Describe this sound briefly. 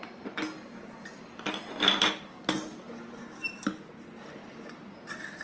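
Cardboard box being torn open and a plastic bag crinkling as a plastic mooncake press mold is unwrapped.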